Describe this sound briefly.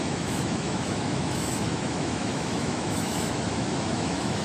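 Steady rush of water pouring out of a dam spillway and churning below it.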